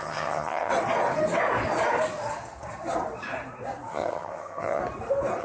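Small dog barking in short, sharp yaps, two loud ones close together about a second in, then fainter, scattered yips.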